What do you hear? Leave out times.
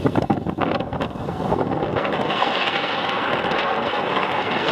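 Atlantic surf breaking and washing over a rocky shore, with strong wind buffeting the microphone throughout.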